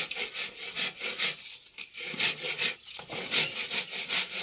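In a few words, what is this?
hand saw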